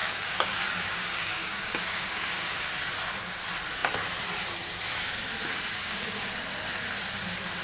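Masala-marinated chicken pieces sizzling in hot oil in an open pan, a steady hiss, while a wooden spatula turns them with a few sharp knocks against the pan.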